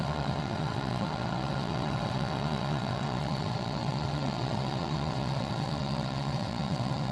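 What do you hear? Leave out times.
A steady, loud, low engine rumble that holds the same level throughout, with a few faint steady tones above it.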